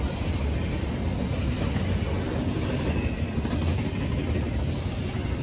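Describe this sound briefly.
Double-stack intermodal well cars rolling past at speed: a steady, loud rolling noise of steel wheels on the rails.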